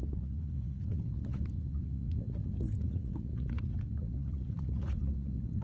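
Steady low rumble aboard a drifting jet ski, with scattered small clicks and ticks from a spinning reel and rod being handled.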